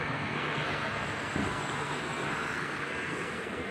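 Hero Xtreme 160R 4V single-cylinder motorcycle engine running as the bike is ridden off, mixed with steady street traffic noise.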